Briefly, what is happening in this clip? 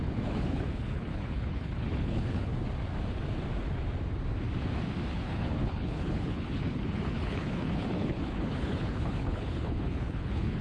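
Loud, steady wind buffeting on the microphone of a camera carried fast down a groomed ski slope.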